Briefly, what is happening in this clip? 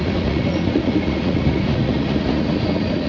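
Freight train rolling along, heard from on board a moving car: loud, steady rumble and rattle of the cars and wheels.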